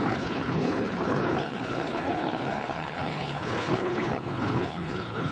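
Several motocross bikes' engines revving hard on the track, their pitch rising and falling as the riders open and close the throttle.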